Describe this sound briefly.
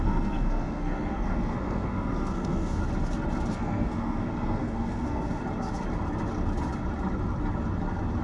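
Narrow-gauge train running on the rails, a steady rumble and rattle.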